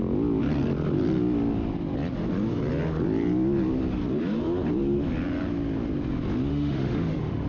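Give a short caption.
Motocross bike engine heard up close from a camera mounted on the bike, revving up and dropping back again and again as it is ridden hard around the track.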